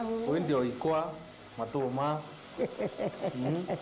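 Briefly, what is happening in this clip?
Food sizzling as it fries in a pan, a steady hiss under a person's voice that carries on throughout.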